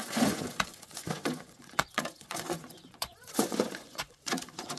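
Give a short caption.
Pickaxe breaking into a bank of dry, stony earth, with loose soil and stones crunching, sliding and being scooped into a metal wheelbarrow.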